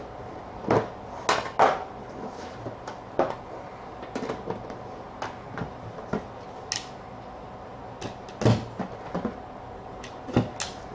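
Hands opening a metal trading-card tin and handling the boxes inside: scattered knocks, clicks and light scrapes of the lid and cardboard, the loudest about one and a half seconds in and again about eight and a half seconds in.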